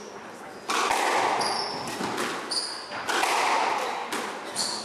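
Squash rally: the ball cracking off rackets and the walls about once a second, each hit echoing around the court, with short high squeaks of shoes on the wooden floor between the shots.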